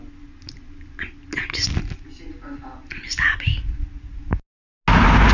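A woman whispering softly in short phrases with pauses over a faint room hum. Near the end there is a click and a brief dropout, then loud road-traffic noise comes in suddenly.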